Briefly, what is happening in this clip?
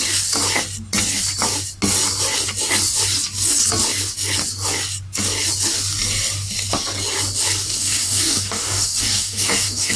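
A wooden paddle stirs and scrapes dry glutinous rice grains around a metal wok, making repeated rasping swishes. This is dry-roasting sticky rice for toasted rice powder.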